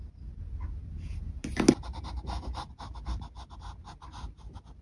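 Pencil and graphite stick scratching on drawing paper in quick test strokes, with one sharp tap about one and a half seconds in.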